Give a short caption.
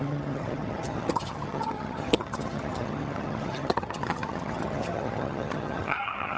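Tennis rally.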